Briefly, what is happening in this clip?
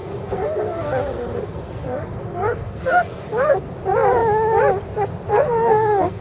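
Young flat-coated retriever puppies crying.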